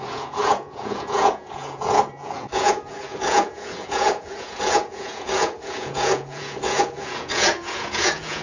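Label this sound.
hand saw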